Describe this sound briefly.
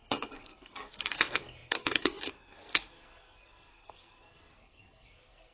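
Motorcycle ignition key and its keychain clicking and jingling as the key is turned in the switch.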